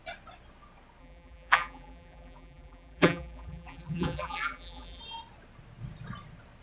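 Two sharp knocks about a second and a half apart, followed by a short jumble of clatter and high chirping sounds.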